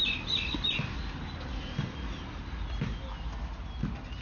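A slow series of dull knocks about once a second, with small birds chirping rapidly in the first second.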